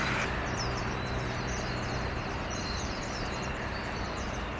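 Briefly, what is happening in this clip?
Steady low engine hum of several even tones.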